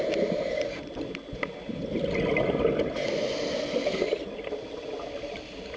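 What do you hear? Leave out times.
Scuba breathing through a regulator heard underwater.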